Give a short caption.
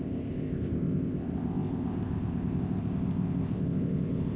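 An engine running steadily at an even speed throughout.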